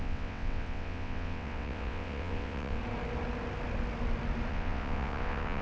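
2TE116 diesel locomotive's 5D49 V16 turbocharged diesel engines working hard hauling a freight train up a grade: a steady low rumble with a steady turbocharger whistle over it.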